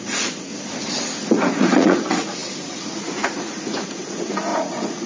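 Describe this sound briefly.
Irregular clicks and knocks of a screwdriver and screws against the plastic housing of a visible spectrophotometer as its cover screws are taken out and the outer cover is taken off.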